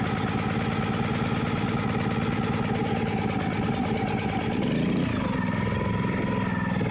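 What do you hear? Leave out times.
Predator 212cc single-cylinder four-stroke engine (a Honda GX200 clone) running steadily a touch over idle just after a cold start, with its choke being taken off.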